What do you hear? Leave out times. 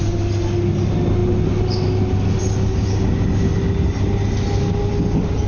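MTR East Rail Line MLR electric train, heard from inside the car as it accelerates: the traction motor whine rises steadily in pitch over a continuous rumble of wheels on rail.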